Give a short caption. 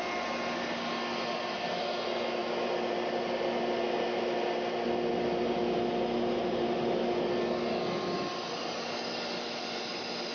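Sullivan Palatek 50 HP rotary screw air compressor, driven by a 480-volt electric motor, running steadily: a loud, even machine noise with several steady whining tones over it.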